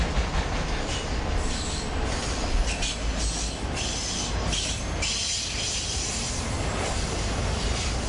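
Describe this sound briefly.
Norfolk Southern freight train's autorack cars rolling past close by.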